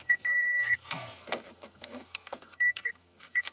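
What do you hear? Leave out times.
Power Probe ECT2000 wire-tracer receiver beeping at a high pitch as it is moved along a wiring harness.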